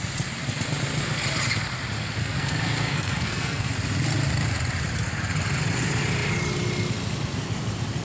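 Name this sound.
motorcycle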